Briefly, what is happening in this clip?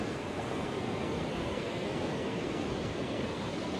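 Steady wash of ocean surf breaking and running over shallow sand, with wind on the microphone.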